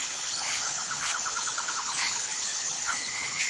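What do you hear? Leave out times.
Looped nature ambience.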